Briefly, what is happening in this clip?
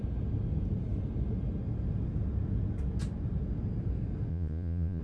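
Steady low rumble of an Airbus A380's engines and rushing airflow, heard inside the passenger cabin during the descent to land.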